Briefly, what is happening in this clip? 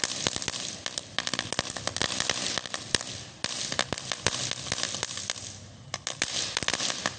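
Standard Fireworks ground firework burning on the ground.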